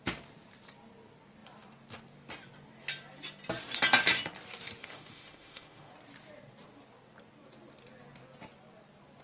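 Light clicks and rustles of a plastic hip curve ruler being set down and shifted on pattern paper, loudest about four seconds in, then a pen scratching along the ruler's edge near the end.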